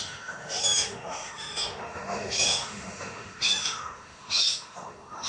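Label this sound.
animal calls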